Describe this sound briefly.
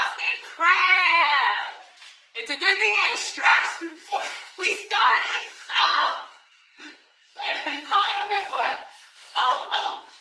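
Speech: a high-pitched voice calling out in short bursts.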